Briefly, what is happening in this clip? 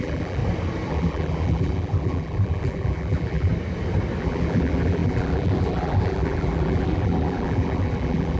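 South Western Railway Class 455 electric multiple unit moving slowly past, its wheels rumbling and clattering on the rails.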